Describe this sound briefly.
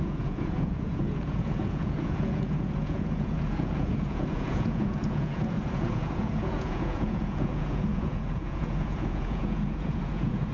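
Wind buffeting the camera's microphone: a steady, loud low rumble, with indistinct street voices underneath.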